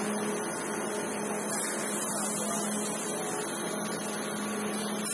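Clay brick extruder running steadily as it forces a continuous clay column through its die onto the roller conveyor, with a constant low motor hum. Two short high hisses break in, about one and a half seconds in and again near the end.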